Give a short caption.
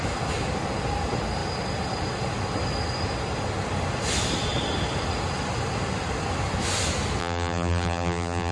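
Passenger train running slowly, heard from an open coach window: a steady rolling rumble of wheels on rail with high wheel squeals coming and going.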